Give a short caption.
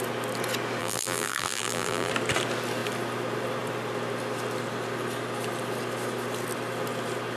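Paper and craft tools handled on a tabletop.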